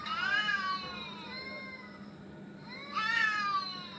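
Cat yowling during a fight: two long, drawn-out calls, each rising and then sliding down in pitch. One begins just after the start and the other about three seconds in.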